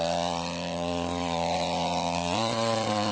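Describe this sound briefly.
Small two-stroke chainsaw running, its engine revving up and down several times.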